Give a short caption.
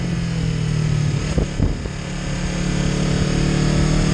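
Yamaha MT-03's parallel-twin engine running at road speed.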